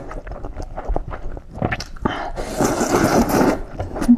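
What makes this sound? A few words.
slurping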